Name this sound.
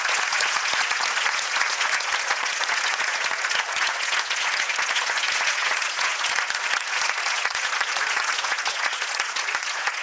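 audience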